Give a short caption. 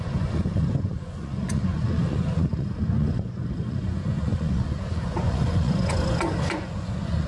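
Caterpillar crawler bulldozer's diesel engine running with a steady low rumble as it works the slope.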